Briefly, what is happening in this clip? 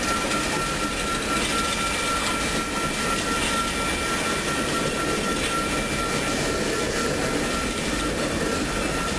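Empty coal cars of a freight train rolling steadily past, a continuous rumble and clatter of steel wheels on rail with a thin, steady high-pitched tone running through it.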